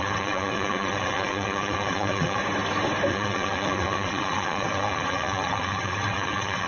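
Indesit front-loading washing machine running: a steady hiss over a low hum, with a couple of faint knocks about two and three seconds in.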